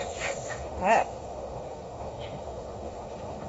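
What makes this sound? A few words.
goat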